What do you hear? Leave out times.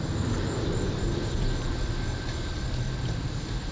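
A steady low rumble.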